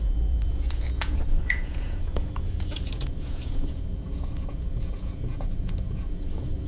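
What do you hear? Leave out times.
Felt-tip marker writing on a plastic-covered paper sheet.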